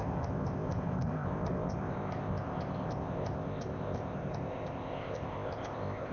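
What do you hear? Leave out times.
Outdoor background of a steady low rumble, with bird calls over it.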